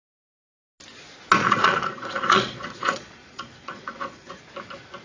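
After a second of silence, a few sharp metal clanks as a socket and inch-pound torque wrench go onto the pinion nut of a 9.25-inch rear differential. Then comes a steady run of light ratchet clicks, about three a second, as the wrench is worked on the nut to check the pinion bearing preload.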